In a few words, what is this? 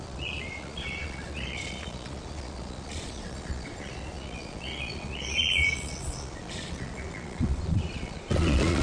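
bird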